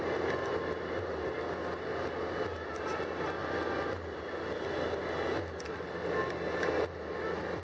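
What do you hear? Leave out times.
Steady drone of a car driving at highway speed, heard from inside the cabin: engine, tyre and wind noise running evenly throughout.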